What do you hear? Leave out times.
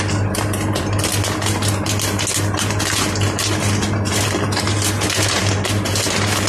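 Scissors snipping through a plastic courier mailer bag, the plastic crinkling in quick irregular clicks.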